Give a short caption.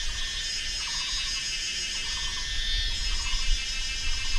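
Night chorus of insects and frogs: many high, steady insect trills.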